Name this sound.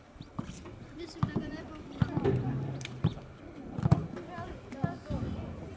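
clapping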